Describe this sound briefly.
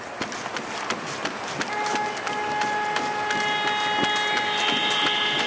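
Outdoor street ambience.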